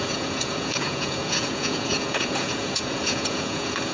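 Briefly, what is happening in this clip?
Scattered light clicks and taps of carbon fibre drone frame plates and arms being handled and fitted together by hand, over a steady faint hum.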